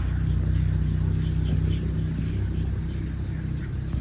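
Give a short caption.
Steady high-pitched chorus of insects such as crickets, faint throughout.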